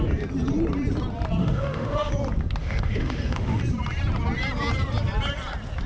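Speech: men's voices talking over a steady low rumble.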